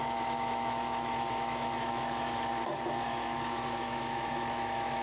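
Electric stand mixer running steadily, its flat beater mixing cake batter as the milk is worked in, with one brief knock about two and a half seconds in.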